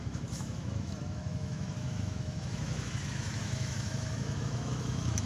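A steady low rumble, with one short sharp click a little after five seconds in.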